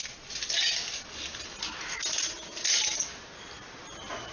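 Dried red chillies being broken and dropped into an empty stainless steel mixer-grinder jar: a handful of light clicks and clinks against the steel over the first three seconds.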